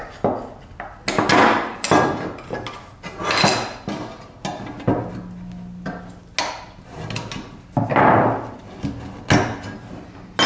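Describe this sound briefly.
Pressed-steel toy car body and its plastic seat and windshield pieces being handled, pulled apart and set down on a workbench. This gives an irregular run of clinks, clatters and knocks with short pauses between them.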